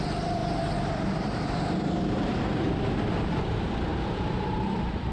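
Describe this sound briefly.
Onboard sound of an indoor rental go-kart at racing speed. The kart's motor whines, its pitch rising and falling as it speeds up and slows through the corners, over a steady rush of tyre and running noise.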